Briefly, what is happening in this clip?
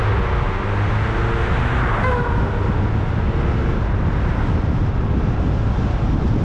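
Car engine running low, with a few sharp clicks.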